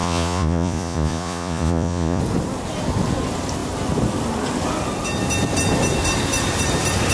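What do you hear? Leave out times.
Bolt roller coaster cars running along their steel track.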